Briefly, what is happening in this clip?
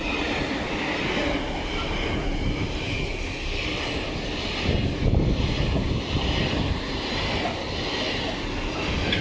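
Container freight train passing close by: a continuous rumble of wagon wheels on the rails.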